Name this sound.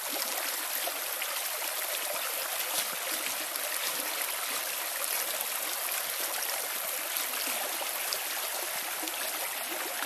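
stream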